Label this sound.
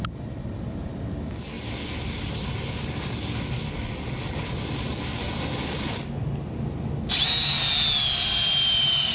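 torch, drill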